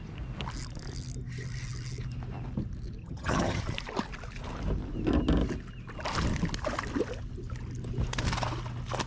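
A hooked fish thrashing and splashing at the surface right beside a kayak, in several separate splashes, the loudest about three and five seconds in.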